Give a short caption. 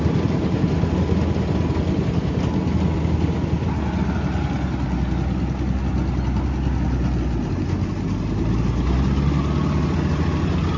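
Kubota rice combine harvester's diesel engine running with a fast, even pulsing beat.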